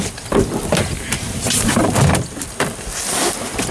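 Irregular knocks, thumps and a few sharp clicks from a metal snake catch pole and feet on a fibreglass boat as a snake is handled on the pole.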